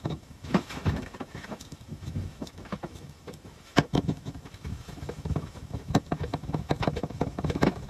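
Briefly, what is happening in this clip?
Screwdriver driving small screws by hand into a small robot chassis's motor mounts: faint, irregular clicking and scraping, with a few sharper taps.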